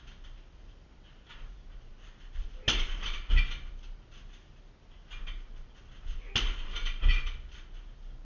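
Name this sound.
heavy bag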